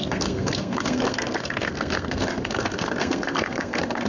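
A small crowd clapping: a round of applause made of many separate, irregular claps.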